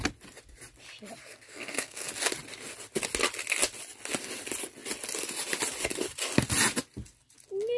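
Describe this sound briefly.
Packaging being crinkled and torn by hand while a package is unwrapped: a long run of irregular rustles, crackles and tearing.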